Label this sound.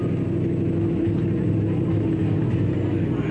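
car engine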